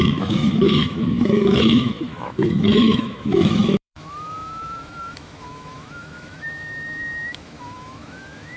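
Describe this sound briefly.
A deer stag roaring.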